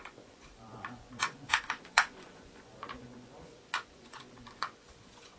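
Sharp plastic clicks and taps from handling a Samsung TV remote in the hands, about ten of them, irregularly spaced, the loudest about two seconds in.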